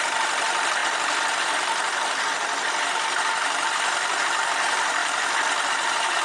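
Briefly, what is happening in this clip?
Small single-cylinder diesel engine of a concrete mixer running steadily, driving the turning drum as it is loaded.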